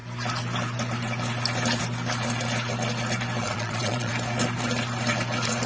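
Aquarium pump and filter running: a steady low hum under a constant bubbling, watery hiss, with one sharp click near the end.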